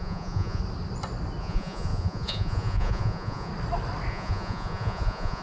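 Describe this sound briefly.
Insects singing: one steady, high, unbroken drone. Over it come scattered sharp clinks and knocks of a pot and utensils being handled at a camp stove.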